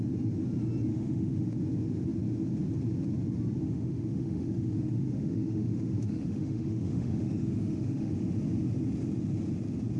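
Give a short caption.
Steady cabin noise of a jet airliner in flight, heard from inside at a window seat: the even, deep drone of the engines and the air rushing past the fuselage, unchanging throughout.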